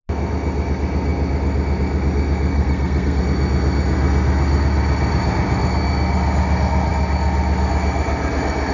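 Class 57 diesel locomotive running past close by, its EMD two-stroke V12 diesel engine giving a steady, rapidly pulsing low rumble with steady high whining tones above it. The sound grows a little louder over the first few seconds as the locomotive draws near.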